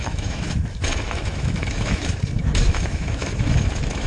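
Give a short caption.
Downhill mountain bike ridden fast down a dirt trail without a chain: continuous tyre noise over the ground with irregular knocks and rattles from the bike as it hits bumps, over a heavy rushing of wind on the microphone.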